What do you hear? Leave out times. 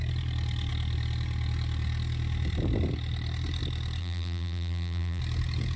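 Ford 6610 tractor's four-cylinder diesel engine running steadily as it pulls a seven-disc plough, with a couple of short knocks.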